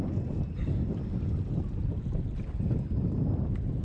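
Wind buffeting the camera's microphone over open water, a steady low rumble.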